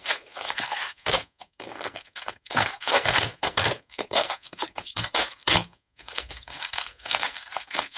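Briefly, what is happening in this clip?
Foil and plastic wrapping of an old lithium-ion battery crinkling and tearing as it is peeled apart by hand, in irregular bursts with short pauses.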